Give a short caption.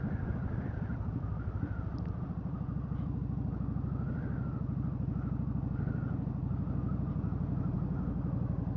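Cruiser motorcycle engine running steadily at low road speed.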